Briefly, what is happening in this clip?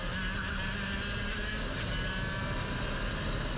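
Racing kart engine heard from on board, its pitch climbing as it revs out and dropping off again several times as the kart laps the circuit, over a steady low rumble.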